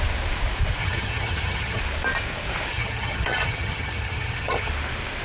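Three sharp metallic clinks about a second apart, the middle one loudest, as a metal spatula and wok knock together over a wood cooking fire, with a low rumble underneath.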